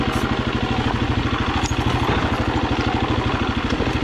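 Dual-sport motorcycle engine running steadily at low revs, with a few sharp clicks and clatters.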